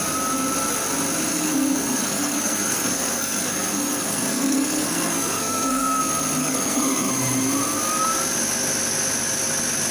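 CO2 laser engraver marking lines into a carbon fibre sheet: a steady machine rush, with the moving head's drive motors whining in tones that glide down and back up as it changes speed.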